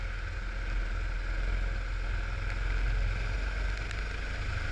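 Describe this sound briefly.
Go-kart engine running on track, its note rising and falling through the corners, with wind buffeting the onboard microphone. Heard over the hiss of tyres on a wet track.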